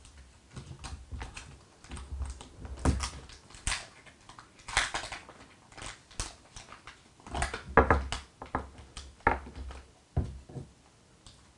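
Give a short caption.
Plastic wrappers of Ritter Sport mini chocolate bars crinkling and crackling in irregular spells as they are torn open and peeled off by hand, with a few soft knocks.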